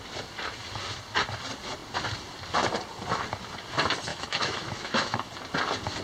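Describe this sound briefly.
Footsteps on the rubbly rock floor of a mine tunnel with a person's panting breath, coming as irregular short scuffs and breaths while walking quickly.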